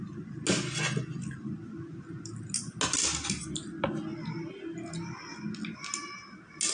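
Metal fork and spoon clinking and scraping against ceramic plates while eating, with several sharp clinks spread through, over a steady low hum.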